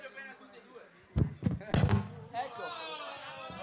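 A microphone dropped and hitting the ground: two sharp thuds about a second and a half and two seconds in, the second the louder.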